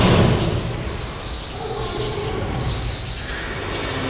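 A pause in amplified Quran recitation: the echo of the last recited phrase dies away in the first second, leaving faint room noise in the hall.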